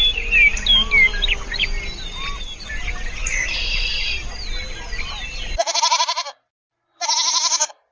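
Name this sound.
goat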